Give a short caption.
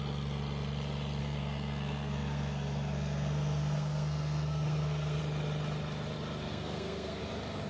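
John Deere tractor's diesel engine running steadily under load as the tractor churns through deep paddy mud on cage wheels. It grows louder as it approaches.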